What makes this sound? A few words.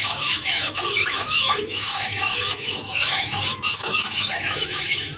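scraping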